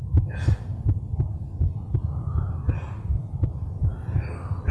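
A low, throbbing pulse like a heartbeat, repeating irregularly several times a second, laid under the scene as a tense soundtrack bed, with a few faint breathy puffs.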